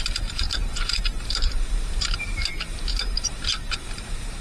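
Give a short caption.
Ratchet tie-down strap being cranked tight.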